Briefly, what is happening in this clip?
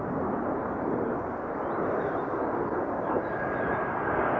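A formation of four KAI T-50B Golden Eagle jets flying past with a steady jet roar.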